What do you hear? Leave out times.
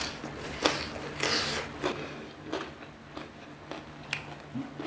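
A person biting and chewing crunchy food close to the microphone.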